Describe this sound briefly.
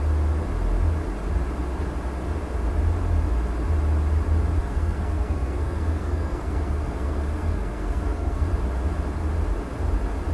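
Steady low rumble of background noise picked up by the microphone, with no speech.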